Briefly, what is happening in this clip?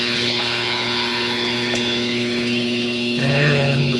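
Home-built high-voltage circuit with transformer and wound coils, switched on and humming steadily with a buzzy stack of overtones as it drives a water tube cell at around 1,700 volts peak to peak.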